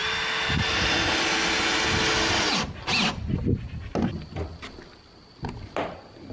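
Cordless drill running steadily under load for about two and a half seconds, driving a screw down into subfloor sheathing, then stopping abruptly. A few sharp knocks and clicks follow.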